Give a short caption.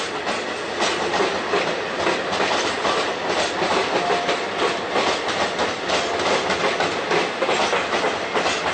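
Garib Rath express coaches rolling past at close range, their wheels clicking steadily over the rail joints over a continuous rumble.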